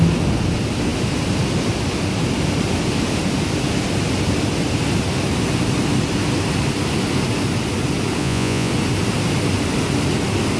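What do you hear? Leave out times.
SMS hot rolling mill stands running with glowing steel between the rolls and water jets spraying onto them: a steady, really noisy rushing sound with no break.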